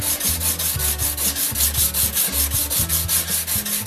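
Brazed tungsten carbide lathe tool being honed by hand on a diamond sharpening plate: a rhythmic scraping in quick, even back-and-forth strokes as the carbide edge is ground sharp.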